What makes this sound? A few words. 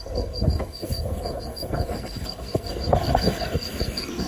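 cricket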